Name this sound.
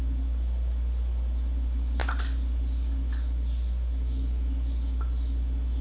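hand handling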